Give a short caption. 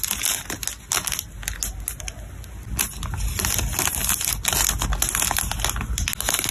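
Clear plastic card sleeves and cellophane packing bags crinkling and rustling in the hands as photocards and a wrapped konjac jelly are slipped in and the bags sealed, in irregular runs of sharp crackles with short pauses.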